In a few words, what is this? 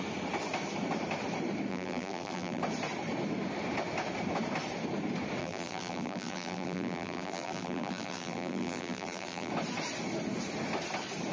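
train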